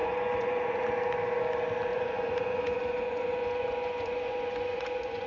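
OO-gauge model Class 92 electric locomotive with Caledonian Sleeper Mk5 coaches running past close by: a steady hum from the locomotive, with light ticks of wheels on the track, growing a little fainter towards the end.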